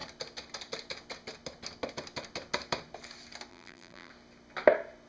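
Quick run of light clicking taps, about six a second for three seconds or so, as a utensil works soap batter into a wooden loaf mould, then one louder knock near the end.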